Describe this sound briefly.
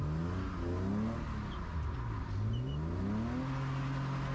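BMW E36 drift car's engine revving up and down repeatedly.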